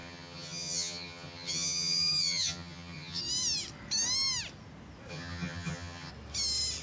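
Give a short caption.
Kittens mewing: about five high-pitched cries that rise and fall in pitch.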